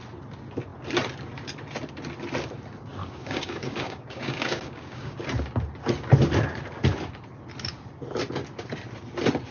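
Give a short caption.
Rummaging through a soft tool bag: irregular knocks, clicks and rustling as tools are moved and picked out.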